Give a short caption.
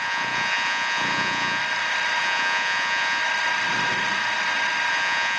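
Milling machine running.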